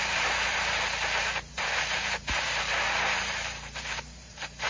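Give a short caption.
Air carbon arc gouging with a 5/32 carbon rod.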